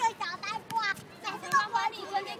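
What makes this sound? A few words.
children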